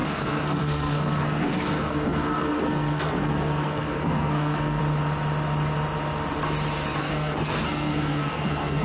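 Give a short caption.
Concrete-pumping machinery running with a steady low drone, with scattered sharp metallic knocks and clangs from work on the site.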